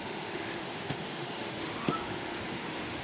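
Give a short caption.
Steady rush of fast-flowing canal water below a bridge.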